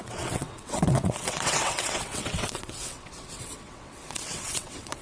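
Plastic wrap and cardboard packaging rustling and crinkling as it is handled, with a dull thump about half a second in and a few sharp clicks.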